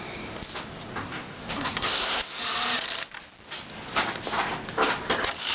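Screwdriver driving the redrive screws into a Lexmark T-series laser printer: irregular clicks and knocks of metal and plastic, with stretches of scraping about a third of the way in and again near the end.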